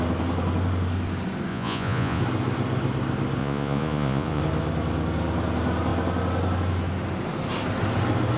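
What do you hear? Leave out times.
Scania V8 truck engine running under way, heard from inside the cab, with an open exhaust pipe.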